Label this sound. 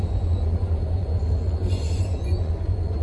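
locomotive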